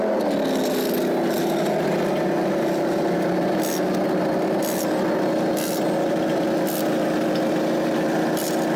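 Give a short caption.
An engine running steadily at idle.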